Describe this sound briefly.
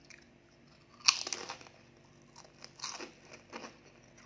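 Purple ube (sweet potato) chips being bitten and chewed.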